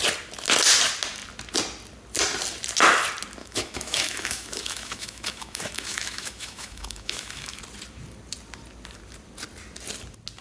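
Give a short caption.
Hands squeezing, stretching and folding glossy slime mixed with floam foam beads, making sticky pops and crackles in irregular bursts, with a couple of quieter spells between handfuls.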